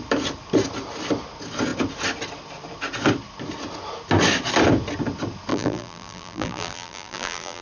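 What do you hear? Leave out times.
Wood being handled on a wooden workbench: scattered light knocks and rubbing.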